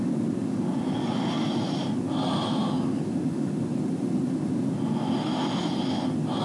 Soundscapes > Indoors
A person sleeping and gently snoring. Occasional moving around. In the background there is some night time traffic and the general, inescapable drone of a city.